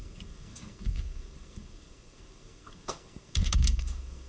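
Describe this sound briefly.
Typing on a computer keyboard in three bursts of keystrokes.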